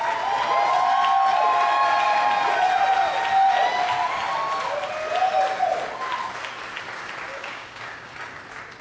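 Audience applauding and cheering, with whoops over the clapping. It is loudest in the first half and dies away over the last few seconds.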